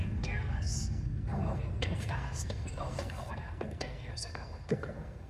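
A woman whispering over a steady low rumble.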